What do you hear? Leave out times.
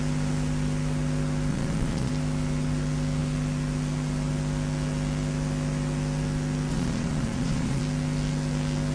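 Steady electrical mains hum picked up through the microphone and sound system, a low buzzing drone of several fixed tones over faint static.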